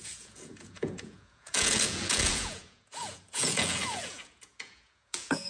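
Cordless impact wrench running on a 19 mm suspension nut in two loud runs, about two seconds in and again near four seconds, the motor's pitch falling as it spins down after each. A short sharp clank near the end.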